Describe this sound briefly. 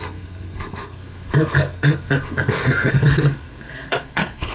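Two young men laughing under their breath.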